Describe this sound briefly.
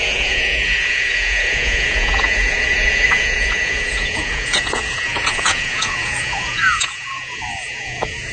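Steady chorus of crickets with a continuous high-pitched trill.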